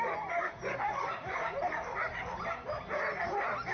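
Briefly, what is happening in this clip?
A team of harnessed huskies on a gangline barking and yipping all at once as handlers hook them up for a run. It makes a continuous chorus of overlapping barks.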